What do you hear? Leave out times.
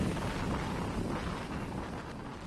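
Wind rushing over the microphone, together with engine and road noise from a motorcycle moving through city traffic.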